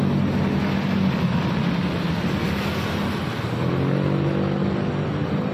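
Street traffic: car engines passing with a steady hum over road noise, and one engine note rising as a vehicle accelerates about four seconds in.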